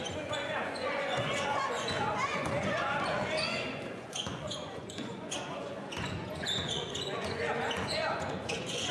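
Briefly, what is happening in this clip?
Live basketball game on a hardwood court in a gymnasium: the ball bouncing as it is dribbled, sneakers squeaking, and players and spectators talking and calling out.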